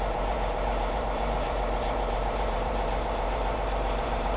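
A John Deere tractor's engine idling steadily.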